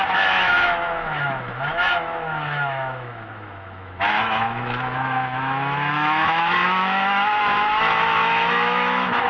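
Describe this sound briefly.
Honda Civic rally car's engine heard from inside the cabin, revving hard through the gears, its pitch climbing and dropping at each gear change.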